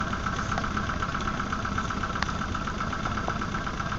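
Small 9.9-horsepower outboard motor running steadily at low, trolling speed, with a few faint ticks over it.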